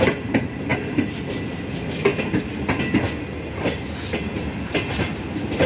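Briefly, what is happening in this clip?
Passenger coaches of a departing express train rolling past, their wheels clattering over rail joints in an uneven run of sharp clacks over a steady rumble.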